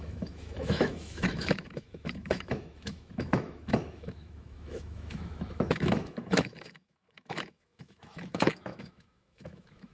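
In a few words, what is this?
handling noise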